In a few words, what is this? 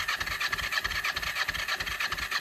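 motorcycle engine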